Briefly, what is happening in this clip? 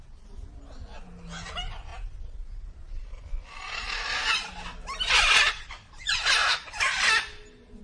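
Indian peafowl calling: a run of loud, harsh cries that grow louder.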